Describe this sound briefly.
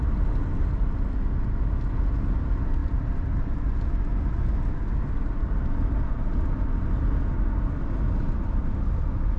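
A car driving: steady engine and road noise with a low, even drone.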